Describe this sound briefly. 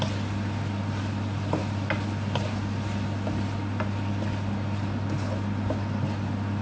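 Wooden spatula stirring sliced onions in a non-stick wok, with irregular taps, knocks and scrapes against the pan. A steady low hum runs underneath.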